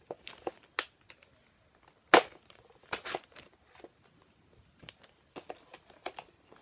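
Stiff clear plastic toy packaging being handled and turned over: a string of crackles and sharp clicks, the loudest about two and a half seconds in.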